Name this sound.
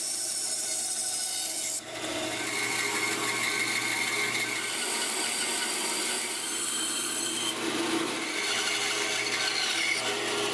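bandsaw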